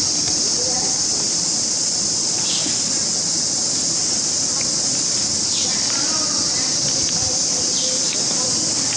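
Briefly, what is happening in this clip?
Steady high-pitched chorus of insects, with a few short, faint clicks and chirps scattered through it.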